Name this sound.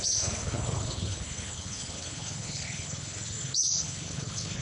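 bird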